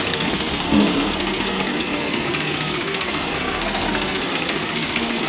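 Escorts backhoe loader's diesel engine running steadily under hydraulic load as the loader arms hold and raise a full front bucket of soil, with a brief louder swell about half a second in.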